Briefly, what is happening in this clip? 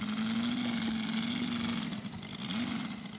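Moki 150 cc five-cylinder radial engine of a large model TBM Avenger running on the ground while taxiing, its pitch rising and falling repeatedly with the throttle.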